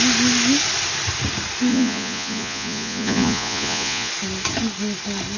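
Water poured into a hot kadhai of frying dhoka mixture, hissing and sizzling loudly at first and easing off, while a spatula stirs and scrapes the mixture in the pan.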